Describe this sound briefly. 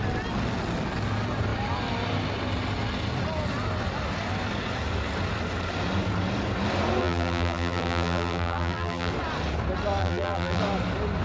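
Demolition derby cars' engines running in the arena, a steady low rumble.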